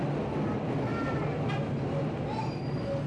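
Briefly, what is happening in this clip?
Peter Witt streetcar running on its rails, heard from aboard.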